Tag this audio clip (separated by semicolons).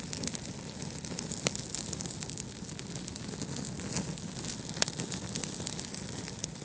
crackling; campfire; wood; crackle; ambience; loop; fire